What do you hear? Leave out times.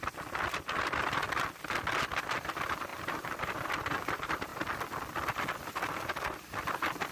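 Strong wind buffeting the microphone in uneven gusts over a rough sea, with waves and spray washing against the fishing boat.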